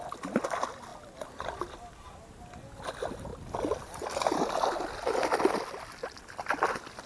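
Water splashing and sloshing in irregular bursts as a hooked trout thrashes at the surface and is scooped into a landing net.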